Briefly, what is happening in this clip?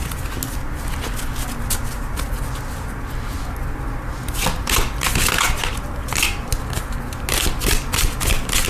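A tarot deck being shuffled by hand.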